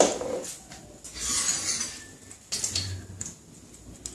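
A spoon clicking against a container and a short scraping rustle about one and a half seconds in, as salt is scooped out and sprinkled over raw prawns in a glass bowl.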